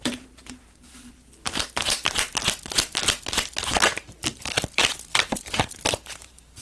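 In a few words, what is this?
playing cards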